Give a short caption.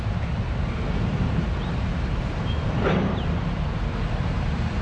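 Caterpillar tracked excavator's diesel engine running steadily under load, with a few scrapes and knocks of rock against the bucket.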